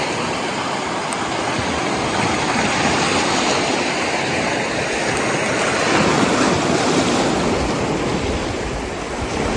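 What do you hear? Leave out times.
Small waves washing up a black pebble beach and drawing back, swelling and falling in repeated surges.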